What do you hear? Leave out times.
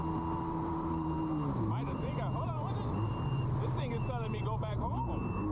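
Jet ski engine running hard over the sea, its pitch repeatedly dropping and climbing again as the throttle is eased and opened over the waves, with wind and water rush.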